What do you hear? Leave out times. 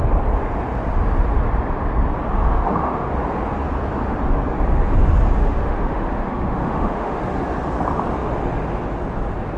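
Steady wash of road traffic noise that swells and eases as vehicles pass.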